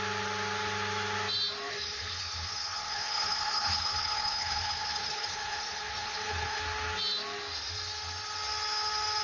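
CNC router spindle running as its small end mill cuts a roughing pass through aluminium plate, a steady motor whine with a high-pitched note. The sound shifts abruptly about one and a half seconds in and again about seven seconds in.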